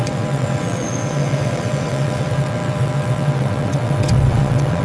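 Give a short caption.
Steady machine hum under a loud hiss.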